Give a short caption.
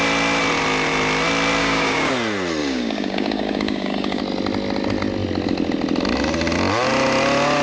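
Gas chainsaw running at high revs, cutting lengthwise along a log.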